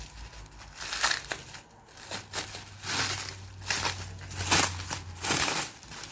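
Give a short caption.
Clear plastic bubble wrap crinkling and rustling in irregular bursts as it is handled and pulled open by hand.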